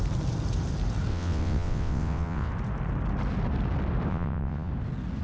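Deep, steady rumble of a volcanic eruption's billowing ash cloud, fading out near the end.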